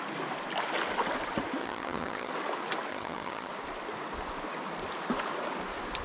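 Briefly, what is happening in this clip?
Shallow, fast-flowing river water rushing steadily around a wading angler.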